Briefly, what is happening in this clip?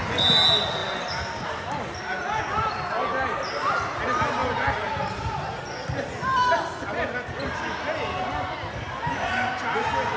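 Sounds of a basketball game in a large, echoing gym: a basketball bouncing on the hardwood court, indistinct voices of players and spectators, and several short high sneaker squeaks.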